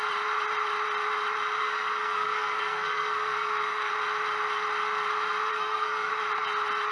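Stock electric motor and gear train of a 1/32 Orlandoo Hunter OH32P02 micro RC crawler running at a steady speed: an even whine with one held tone, heard close up from the car's onboard camera.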